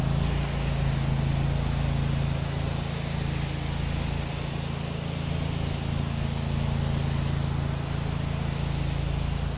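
Gas engine of a pressure-washing rig running steadily, with a constant hiss over its hum from the spray while the house is being washed.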